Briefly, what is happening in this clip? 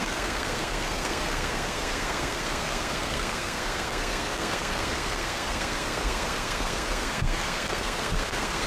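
Steady rain falling on forest leaves.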